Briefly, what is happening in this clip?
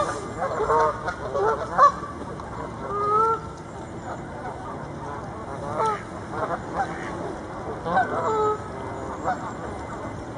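Canada geese honking.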